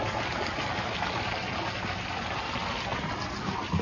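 Wood fire burning in a smokeless fire pit under a ceramic kamado dome, with an open vent: a steady rushing hiss of the draft-fed flames. There is a short bump about four seconds in.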